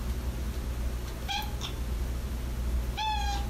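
Brown tabby house cat giving two brief, faint meows: a very short one about one and a half seconds in and a slightly longer one, steady in pitch, near the end.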